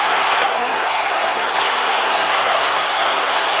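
Boxing arena crowd cheering and shouting in a steady din after a knockdown, with a few voices briefly standing out.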